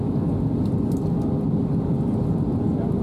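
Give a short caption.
Airbus A320 cabin noise on approach: a steady roar of engines and airflow, with a thin steady hum riding on it.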